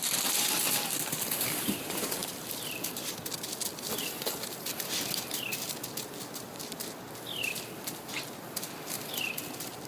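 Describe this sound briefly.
Norwegian elkhound biting into and eating snow.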